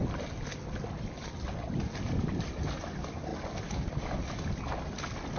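Footsteps splashing and sloshing through shallow water and mud in a flooded rice paddy, irregular and ongoing, with a steady low rumble of wind on the microphone.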